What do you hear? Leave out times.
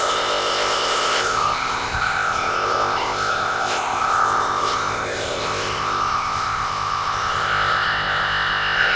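Electric hair clipper buzzing steadily as it trims a beard along the jaw and neck.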